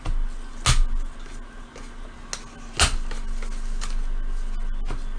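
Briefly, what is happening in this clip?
Sharp snaps and clicks from handling trading cards and packs.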